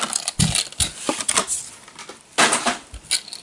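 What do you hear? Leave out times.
Clear plastic blister packaging and its card backing being torn open and handled.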